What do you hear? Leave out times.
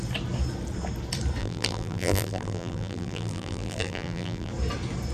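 Close-up chewing and wet mouth sounds of a person eating smoked pork and rice: scattered small smacks and clicks over a low steady hum.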